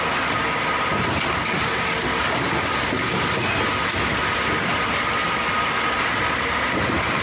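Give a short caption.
Automatic paper-cup placing and cake-batter depositing machine running: a steady mechanical hum with a faint high tone, broken by irregular clicks and clacks from its air-driven parts.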